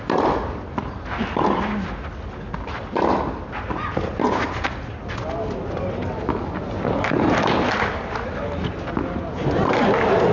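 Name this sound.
tennis rally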